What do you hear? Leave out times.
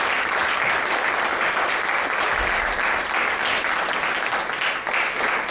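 Audience applauding in a small hall.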